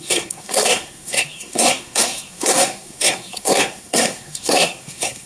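A metal spatula scraping and stirring a dry ground-coconut and spice masala around a metal kadai, in short, regular scrapes about two a second. This is the masala being mixed and fried with the tempering until it is ready.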